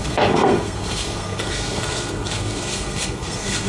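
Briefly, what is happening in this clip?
Kitchen things handled and set down on a countertop.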